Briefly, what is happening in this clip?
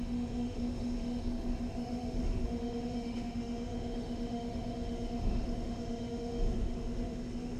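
Onboard sound of a MAN Lion's City G CNG articulated bus under way: low rumble with the engine and Voith automatic gearbox whining at a steady pitch.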